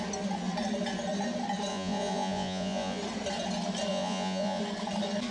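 Many bells worn by a passing flock of sheep and goats, clanking and ringing together in a continuous jumble as the animals walk.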